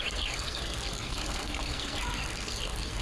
Vinarje, Maribor - chainsaw at work
changed position... now the chainsaw is working, dominating the village's soundscape.